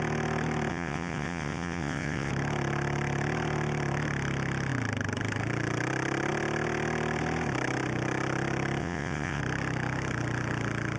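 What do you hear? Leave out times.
Honda TRX700XX sport quad's single-cylinder four-stroke engine, fitted with an aftermarket FMF exhaust, running under way, the revs dipping and climbing back several times as the throttle is let off and opened again.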